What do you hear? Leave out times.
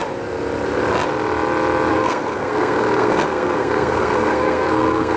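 Yamaha YZR-M1 MotoGP bike's inline-four engine running on paddock stands while it is warmed up, a steady high idle.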